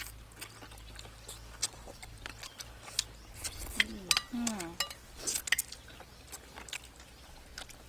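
People eating chicken wings with rice close to the microphone: many short mouth smacks, chewing and spoon clicks, with a brief sound of a voice about three and a half seconds in.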